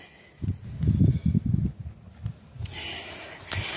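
Soft, irregular low scuffs and rustles of someone shifting on rock and handling the camera, lasting about two seconds, followed by a couple of faint clicks near the end.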